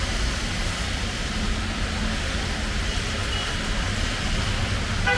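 Steady street traffic noise with a low rumble, and a vehicle horn sounds briefly near the end.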